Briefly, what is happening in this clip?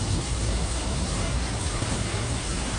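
Gram-flour pakora batter deep-frying in hot oil in a wok, a steady sizzle.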